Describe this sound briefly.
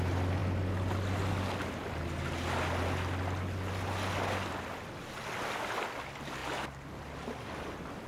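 Outdoor wind ambience.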